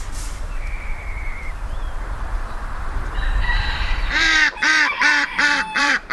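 Domestic geese honking in a rapid run of calls, about three a second, starting about three and a half seconds in. Before that, a low wind rumble on the microphone.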